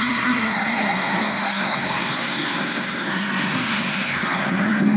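Boeing 747 Shuttle Carrier Aircraft with a space shuttle on its back passing low overhead on landing approach. Its four jet engines make loud, steady noise, with high whines that slowly fall in pitch as it goes by. The sound turns deeper near the end.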